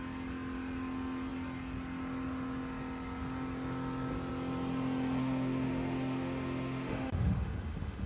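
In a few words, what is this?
speedboat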